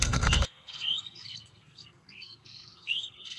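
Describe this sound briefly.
The small DC motor of a toy-scale mixing machine runs with a fast rattle.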